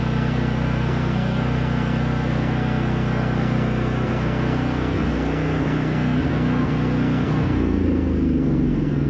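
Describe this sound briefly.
Briggs & Stratton Elite 8000 portable generator running steadily under a light fan load.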